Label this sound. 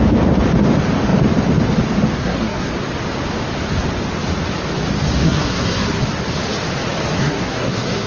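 thunderstorm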